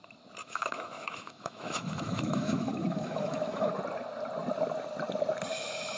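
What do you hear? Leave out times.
Scuba diver breathing through a regulator underwater. Each inhalation is a hissing rush of air and each exhalation a low rumble of bubbles.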